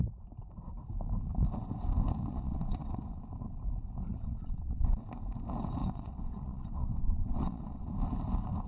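Muffled churning and rushing of water picked up by a camera held under water in a shallow creek, with a low rumble and scattered clicks and knocks of stones and gravel.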